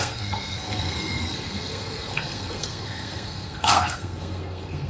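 Handfuls of wet kidney beans dropped into an empty metal pressure cooker: two short wet clatters, one at the start and one about four seconds in, with a few faint clicks between.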